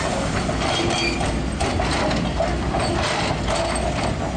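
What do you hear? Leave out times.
Heavy diesel earthmoving machinery at work: a steady low engine rumble under continual metallic clanking and clattering.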